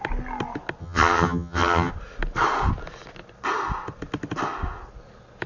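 Five short, loud, breathy huffs or gasps at uneven intervals, with scattered small clicks in between.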